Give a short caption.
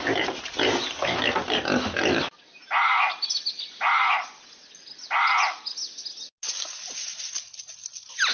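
A run of different animal sounds cut together.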